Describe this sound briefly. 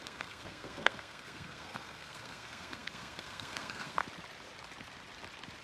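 Steady rain falling as an even hiss.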